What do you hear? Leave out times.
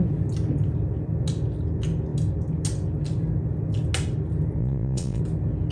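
Close-up eating sounds of crab legs being sucked and bitten: irregular sharp wet smacks and clicks of lips and shell, about a dozen, over a steady low hum.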